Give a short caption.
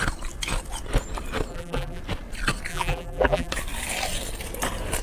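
Frozen slush ice being bitten and chewed close to a lapel microphone: crisp crunching and crackling of the icy crystals between the teeth, in irregular bites throughout.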